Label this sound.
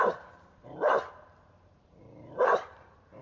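dog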